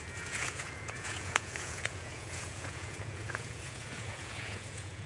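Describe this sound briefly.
Footsteps and rustling through dry fallen leaves and brush.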